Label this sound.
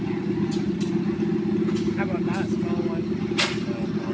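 tractor engine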